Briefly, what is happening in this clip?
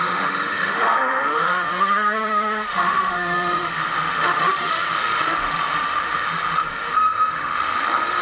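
KTM 150 SX single-cylinder two-stroke motocross engine, heard from on the bike, revving hard and easing off over and over as it is ridden around a dirt track.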